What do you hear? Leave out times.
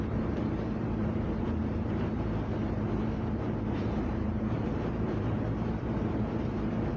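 Gas brazing torch flame running steadily on a copper refrigerant tube, over a constant low hum.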